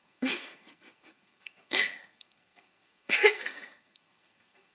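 Three short, breathy exhalations from a person, about a second and a half apart, with little voice in them.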